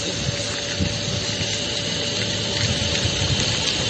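Steady outdoor background noise: a low rumble with a faint, steady hum and no distinct events.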